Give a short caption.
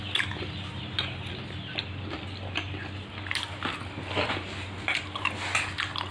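A person biting into food and chewing it close to the microphone: scattered sharp clicks of chewing, over a steady low hum.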